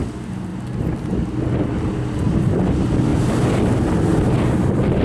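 Avro Lancaster's four Rolls-Royce Merlin piston engines droning in flight, growing louder after about the first second, with heavy wind noise on the microphone.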